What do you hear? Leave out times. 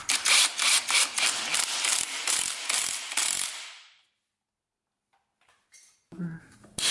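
Ratchet wrench clicking in fast runs as it spins down and tightens the clutch inner-hub nut.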